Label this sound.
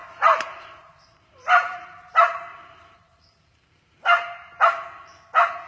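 dog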